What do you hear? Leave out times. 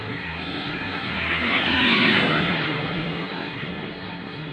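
A motor vehicle drives past close by.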